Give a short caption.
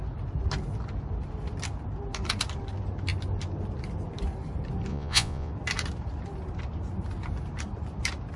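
Scattered sharp metallic clicks from a hand tool working the head cover nuts on a Honda B18C engine, as the cover is tightened down after a gasket change. A low steady rumble runs underneath.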